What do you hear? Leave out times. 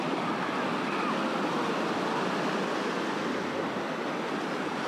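Crowded beach ambience: small waves washing on the sand with the steady babble of many bathers' voices.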